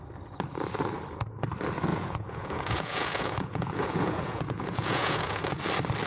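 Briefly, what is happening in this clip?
Aerial fireworks going off in a rapid, dense barrage: launches and shell bursts follow one another closely with crackling in between.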